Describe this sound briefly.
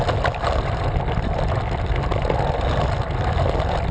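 Steady wind rumble buffeting a bike-mounted camera's microphone while a road bicycle rolls along, with a constant rush of tyre noise from the tarmac under it.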